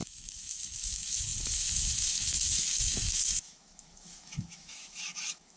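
Campfire hissing with a few sharp crackles, over low rumbles. About three and a half seconds in it cuts to a knife working on a wooden board: short scraping cuts and one knock.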